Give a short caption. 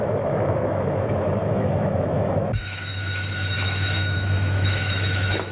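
Biplane's engine and propeller running.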